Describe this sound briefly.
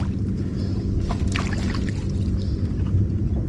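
Water splashing and sloshing against a wooden canoe, several short splashes over a steady low hum, as a hooked matrinxã is fought on the line.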